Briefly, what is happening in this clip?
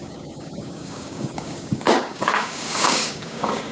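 Kitchen work sounds: dishes, pots and utensils knocking and clinking, with water running at times.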